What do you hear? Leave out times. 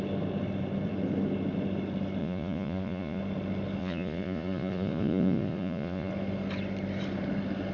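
Steady low hum of a boat engine running at a constant speed, its pitch unchanging.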